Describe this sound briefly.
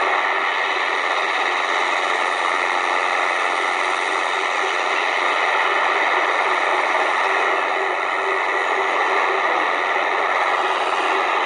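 Tecsun R-909 portable shortwave radio's speaker playing the Chinese Firedrake jammer on 9970 kHz, with the set's DX switch on DX.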